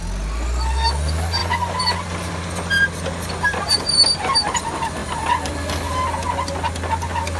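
Komatsu D65PX crawler bulldozer's diesel engine running as the machine tracks forward: a low steady drone that revs up in the first second or so, then holds. Scattered short squeaks and clinks come from the steel tracks.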